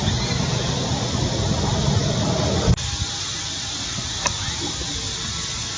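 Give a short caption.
Outdoor ambience.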